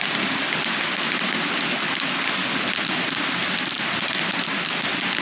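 Small campfire of wood and magazine pages crackling, with many irregular sharp pops over a steady hiss.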